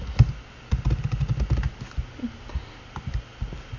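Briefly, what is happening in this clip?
Typing on a computer keyboard.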